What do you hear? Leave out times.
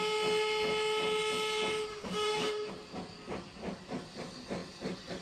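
Saddle-tank steam locomotive working a train towards the listener.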